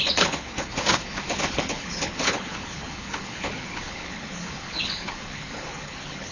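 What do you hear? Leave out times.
Multi-stage scissor jack being cranked up under the weight of a vehicle.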